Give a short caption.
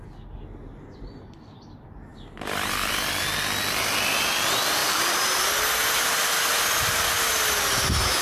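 Skil corded two-speed electric drill running with no load.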